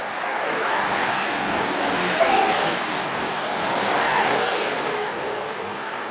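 Road traffic passing close by: a coach bus goes past, followed by motorcycles, the noise swelling over a few seconds and then easing off.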